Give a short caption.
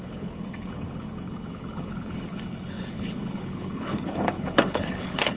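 Boat's outboard motor idling steadily.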